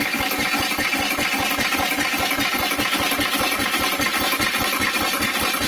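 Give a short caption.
York compound marine steam engine starting up on compressed air and running with a fast, even beat of exhaust puffs. Through it comes a light knocking from worn bearing clearances and valve-gear die blocks.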